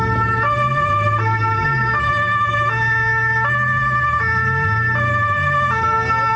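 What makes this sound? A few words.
siren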